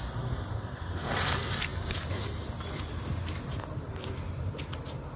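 Crickets trilling steadily in a high, even chorus, with a sharp click of a hand lighter just after the start and another small click near the end.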